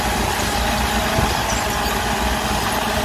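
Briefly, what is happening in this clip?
Heavy diesel engines working.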